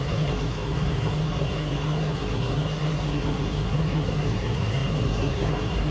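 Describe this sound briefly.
Fire engine running steadily: a constant low drone with a faint high whine over it.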